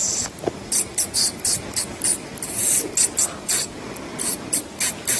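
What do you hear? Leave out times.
Soft, high scratchy rubbing close to the microphone: a puppy shifting against a knitted sweater.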